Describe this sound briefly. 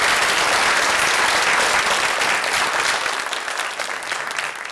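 Audience applauding.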